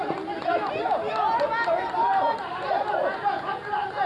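Several voices calling and chattering over one another: baseball players' chatter on the field.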